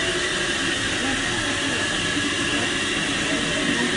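Steady, loud hiss of steam from a 1927 SACM 040 T tank steam locomotive standing at a halt while its fire is built up after coaling.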